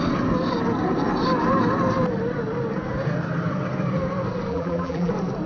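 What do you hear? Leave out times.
Electric drive motor and gears of a 1/10-scale RC crawler whining, the pitch wavering up and down as the throttle changes, over a rough low rumble.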